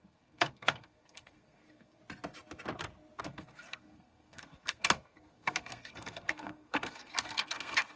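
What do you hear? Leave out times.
Irregular clicks, taps and rattles of hands handling metal and plastic parts inside an HP ProLiant DL360e Gen8 server chassis while seating a new motherboard.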